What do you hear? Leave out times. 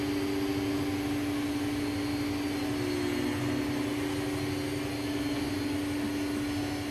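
Hoover Supremacy canister vacuum cleaner running steadily, its motor hum wavering slightly in pitch now and then as it works.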